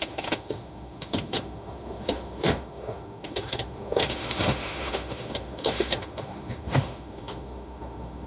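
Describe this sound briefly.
Irregular metal clicks and knocks as a screwdriver is worked inside a Chevrolet's jammed automatic gear-selector mechanism, whose shift lever is broken.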